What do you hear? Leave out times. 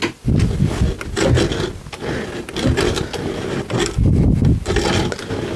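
1890 Millers Falls hand-cranked breast drill turning, its gears clicking and the bit grinding into a block of wood in uneven spurts.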